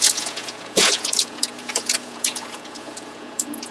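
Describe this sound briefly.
Clear plastic bag crinkling and rustling in bursts as a packaged jersey is handled.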